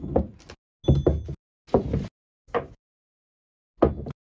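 Cast metal kit parts being unwrapped from paper and set down on a workbench: about six separate knocks and clunks with paper rustling, one of them leaving a brief metallic ring about a second in.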